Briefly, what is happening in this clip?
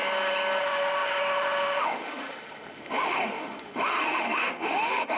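A radio-control boat's motor, heard close up from aboard the boat.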